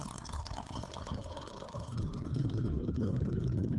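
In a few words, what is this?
water bottle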